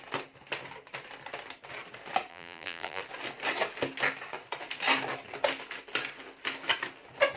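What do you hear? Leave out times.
Inflated latex modelling balloons being squeezed and twisted by hand: a continuous, irregular run of rubbery squeaks and rubbing.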